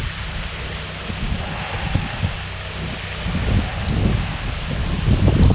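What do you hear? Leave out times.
Wind buffeting the microphone in irregular gusts, over a faint steady hiss from a low-pressure soft-wash wand spraying sodium hypochlorite mix onto a clay tile roof.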